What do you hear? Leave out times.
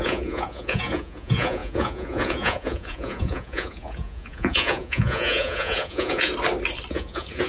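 Close-miked chewing and wet mouth smacks of a person eating rice and dal by hand.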